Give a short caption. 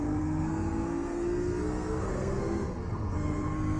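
BMW E30's swapped-in S54 3.2-litre straight-six engine accelerating hard, heard inside the cabin.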